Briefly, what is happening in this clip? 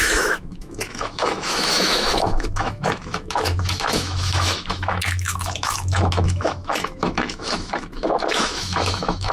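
Close-miked chewing of a mouthful of jajangmyeon noodles in black bean sauce: wet, irregular clicking mouth sounds with short pauses.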